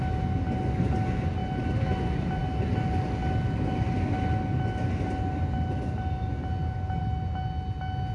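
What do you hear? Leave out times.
KRL electric commuter train passing a level crossing.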